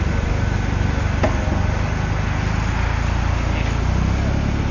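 Rock buggy's engine running low and steady as it crawls up a steep rock face, with one sharp click about one and a half seconds in.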